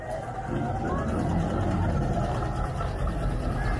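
Steam traction engine passing close by, a low steady rumble from its engine and iron-rimmed wheels on the road that grows louder about a second in.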